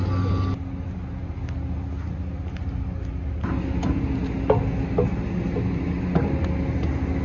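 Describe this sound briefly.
Ferry port and on-board ambience: a steady low engine rumble with scattered knocks and clicks.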